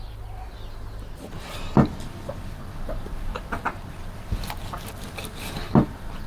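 Knife cutting through cooked beef tongue onto a thick wooden chopping board: two sharp knocks of the blade striking the board about four seconds apart, with lighter taps and scrapes between.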